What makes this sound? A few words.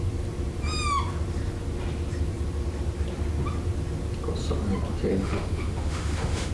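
whiteboard marker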